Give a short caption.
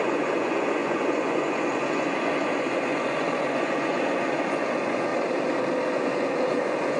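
An engine running steadily at a constant speed, with no change in level.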